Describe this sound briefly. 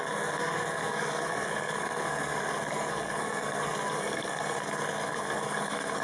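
Wilesco D16 model steam engine running fast and steady on a turned-up gas burner, with a rapid, even mechanical beat.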